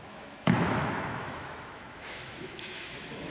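One sharp, loud thump about half a second in, its echo dying away slowly in a large, reverberant sports hall.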